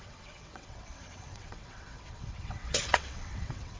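Diana 34 Classic spring-piston air rifle firing: two sharp cracks about a fifth of a second apart, about three seconds in, over a faint low rumble of wind.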